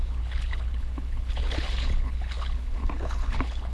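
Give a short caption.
Hooked peacock bass thrashing and splashing at the water's surface beside a kayak.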